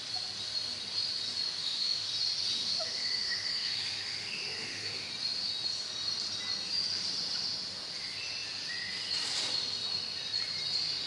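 Crickets chirping in a steady, high-pitched trill, with a few faint short chirps and a brief click about nine seconds in.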